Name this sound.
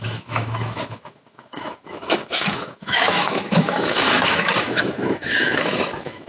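fire lighting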